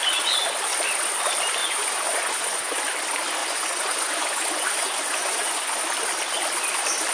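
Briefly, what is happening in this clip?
Waterfall spilling in many thin streams over rock, a steady rushing of water.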